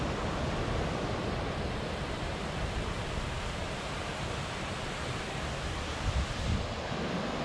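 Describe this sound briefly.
Small waterfall cascading into a rock pool, a steady rush of water.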